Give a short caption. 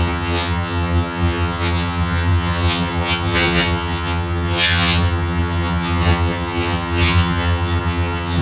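Close eating sounds: chewing and wet mouth smacks, with fingers squishing and mixing rice and curry on plates. It comes as scattered short clicks and wet crackles.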